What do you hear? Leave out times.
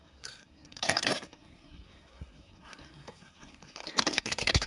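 Water splashing and dripping as toy cars fall into it.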